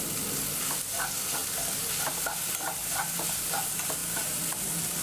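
Sliced onions, tomato, green chillies and curry leaves sizzling in hot oil in a pan, with a metal perforated spoon scraping the pan as the mixture is stirred; the scrapes come quickly, about three a second, from about a second in.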